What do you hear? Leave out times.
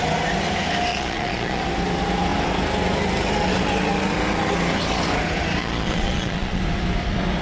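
Go-kart engines running at race pace, a buzzing engine note that rises and falls in pitch as the karts accelerate out of corners and lift for the turns.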